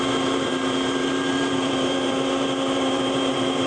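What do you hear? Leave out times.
Wet/dry shop vacuum run as a blower, its motor whining steadily over a rush of air as it blows dust and leaves out of a refrigerator's condenser coils.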